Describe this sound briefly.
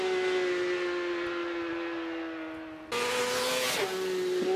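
Small motorcycle engine revved hard and held at high revs, its pitch wavering slightly.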